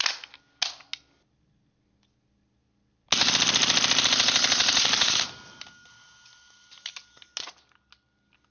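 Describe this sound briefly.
Lambda Defence GHM9-G gas blowback airsoft SMG firing.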